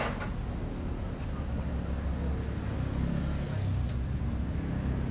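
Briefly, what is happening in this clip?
A motorcycle riding in traffic: a steady, low engine-and-wind rumble.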